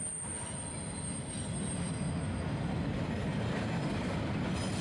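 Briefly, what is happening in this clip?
Double-stack intermodal freight train's well cars rolling past, their wheels rumbling and clattering over the rail.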